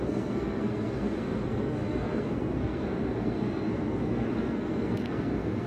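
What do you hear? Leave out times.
Steady low rumble of heavy port machinery from a ship-to-shore container crane and the ship alongside.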